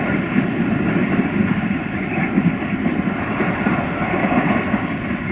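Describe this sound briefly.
Freight train of rail tank wagons rolling past in the distance: a steady rolling rumble of wheels on rails.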